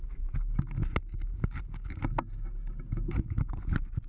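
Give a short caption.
Fishing boat under way on open ocean: a steady low drone from its twin outboard engines mixed with wind on the microphone, broken by frequent sharp knocks and thumps.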